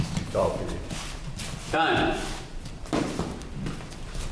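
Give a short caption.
Bare feet stepping and shuffling on gym mats, with scattered light knocks from boxing gloves, during a partner slipping drill.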